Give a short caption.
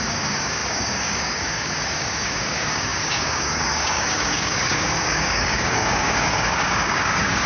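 A steady rushing noise with no distinct sounds standing out of it.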